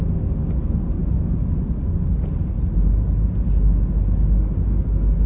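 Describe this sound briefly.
Road noise heard inside a moving car's cabin: a steady low rumble of tyres and engine.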